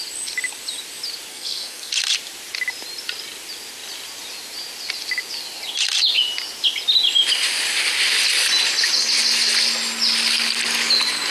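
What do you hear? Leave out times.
Birds singing outdoors.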